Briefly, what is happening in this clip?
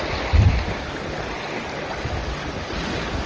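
Shallow river water rippling along a pebble shore, with wind buffeting the microphone in low rumbling gusts.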